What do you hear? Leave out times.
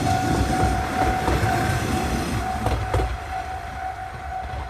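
Level-crossing warning bell ringing steadily while a single diesel railcar rumbles past over the crossing, with a few knocks from the wheels over the rail joints.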